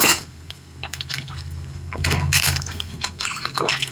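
Clicks and crinkles of small cosmetic packaging being handled as a boxed lip gloss is worked open, in irregular short bursts, loudest a little past halfway.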